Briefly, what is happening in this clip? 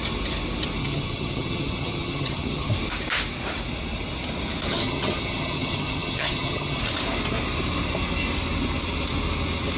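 A few sharp metallic clicks and taps from metal high-pressure hose fittings and a pressure gauge being handled.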